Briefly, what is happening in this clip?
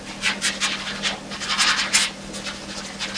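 Paintbrush strokes scratching and rubbing across a stretched canvas, faint and quick, coming in clusters of short strokes, over a steady hum.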